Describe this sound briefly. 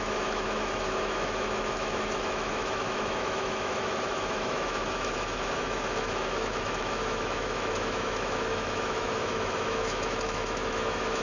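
Case 885XL tractor's four-cylinder diesel engine running steadily under way, heard close beside its upright exhaust stack.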